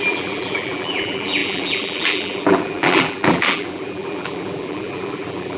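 About four sharp knocks in quick succession, a mallet striking a stitching chisel to punch stitch holes through leather into a cutting board. Birds chirp faintly before them.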